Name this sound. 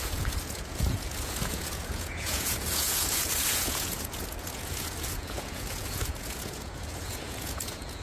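footsteps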